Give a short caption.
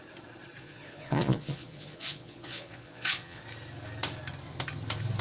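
Clicks and knocks of a CRT television's plastic deflection yoke being handled and worked loose on the picture tube's neck.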